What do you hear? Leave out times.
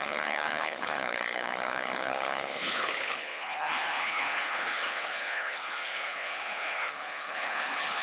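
Several pocket bike engines racing: a high, buzzing engine note from more than one small engine at once, its pitch rising and falling over and over as the bikes lean through the corners and accelerate away.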